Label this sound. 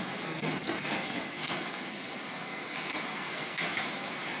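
keys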